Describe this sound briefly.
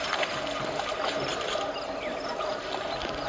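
Water splashing and sloshing as several animals thrash through shallow water, with short high chirps repeating faintly.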